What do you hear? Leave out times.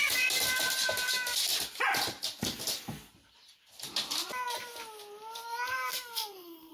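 Cat yowling in drawn-out, wavering calls, a defensive warning at a puppy pushing in on it.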